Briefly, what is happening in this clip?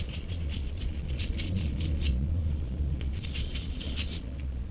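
Old brake caliper slide pins being scrubbed clean by hand, in repeated bursts of rapid scratching strokes with short pauses between them.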